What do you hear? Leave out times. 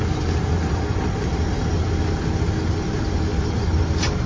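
Tow truck engine running steadily at close range, a constant low hum with a few faint clicks over it.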